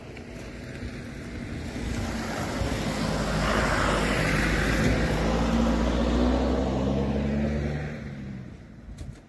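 A motor vehicle passes close by on the road, its engine and tyres growing louder, loudest about halfway through, then fading away within a couple of seconds.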